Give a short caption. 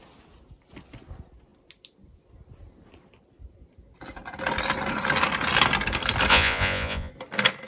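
Red hydraulic floor jack being rolled across concrete and positioned under a car's front crossmember: scattered rattles and clanks of its metal body, wheels and handle.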